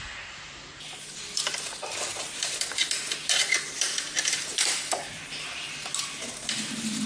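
Irregular sharp metallic clicks and clinks of a wrench working the small 8 mm water pump mounting bolts loose, starting about a second in.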